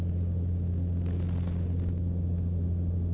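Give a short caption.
Mooney M20C's four-cylinder Lycoming engine and propeller droning steadily at climb power, as heard in the cockpit, with a few brief hissy crackles over it.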